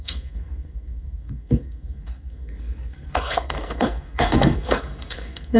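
Clicks, taps and rustles of clear acrylic stamp block and plastic stamp case being handled on a tabletop: one sharp click just after the start, then a busy run of clicks and rustles about three to five seconds in.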